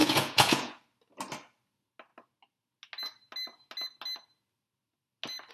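Electric pressure cooker's control panel beeping as buttons are pressed to set the cooking time to 2 minutes on high: four short beeps in quick succession, then one more near the end. Before them, a couple of loud clatters in the first second or so.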